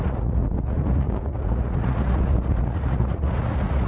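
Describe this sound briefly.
Strong sea wind buffeting the microphone in a steady low rumble, with the wash of breaking surf swelling underneath a few times.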